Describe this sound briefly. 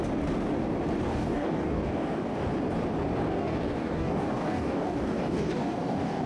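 CTA Blue Line 'L' train running at speed on the elevated structure, heard from inside the car: a steady, even noise of wheels on rail with no let-up.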